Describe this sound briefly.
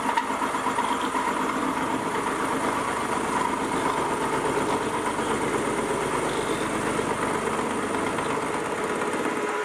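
Mini vertical mill cutting T-slots in a steel block, the spindle running under a rough, steady cutting noise.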